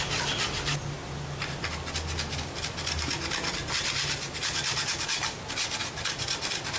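A block of mozzarella cheese being grated on a flat stainless-steel hand grater: a quick run of rasping scrapes, stroke after stroke, with brief pauses about one and a half and five and a half seconds in.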